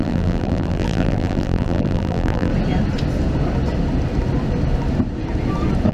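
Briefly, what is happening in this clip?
Steady low rumble of a West Coast Express commuter train heard from inside a passenger coach as it runs along.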